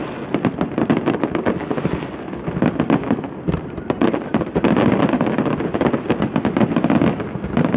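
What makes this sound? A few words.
fireworks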